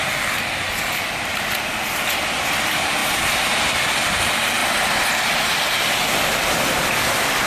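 A tractor-trailer truck passing on a wet road, the hiss of its tyres on the wet asphalt swelling to a peak a little past the middle and then easing off.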